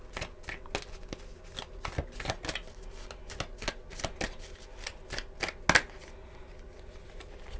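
A deck of tarot cards being shuffled by hand: a quick run of soft card slaps and flicks, with one louder slap about five and a half seconds in, easing off near the end.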